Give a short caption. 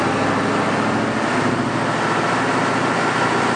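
Ford Mustang's engine running under load on a chassis dynamometer, its pitch climbing and dropping several times, over a steady loud rushing noise.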